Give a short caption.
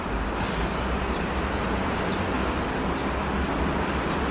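Steady traffic hum.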